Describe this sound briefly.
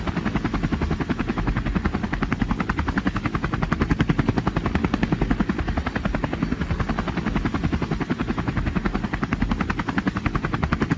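Robinson R44 helicopter in flight, heard from inside the cabin: a steady fast chop of the rotor blades over the drone of the piston engine.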